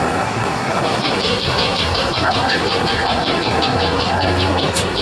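A small animal's call: a rapid, even series of short, high chirps, about six a second, starting about a second in and lasting some four seconds.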